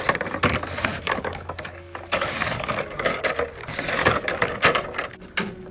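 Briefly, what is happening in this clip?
Green bamboo strips being woven by hand on a woven bamboo mat: strips rustling and scraping against one another in bursts, with sharp clicks and snaps as they are bent and tucked through.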